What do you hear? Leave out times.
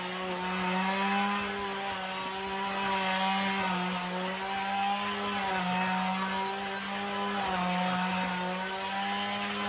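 Husqvarna 545RX two-stroke brush cutter running at high revs while mowing giant hogweed. Its engine note dips briefly and recovers again and again as the blade takes the load of the stalks, and the loudness swells and falls with it.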